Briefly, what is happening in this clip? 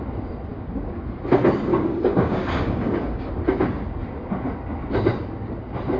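Electric commuter train running at speed, heard from inside its front car as it enters and runs through a tunnel: a steady low rumble.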